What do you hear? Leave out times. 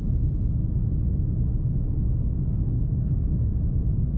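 Cabin noise of an Airbus A330-300 landing: a steady low rumble of engines and airflow heard from a window seat.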